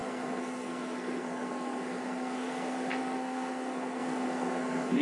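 Steady electrical hum with faint hiss, the background noise of the recording between speakers.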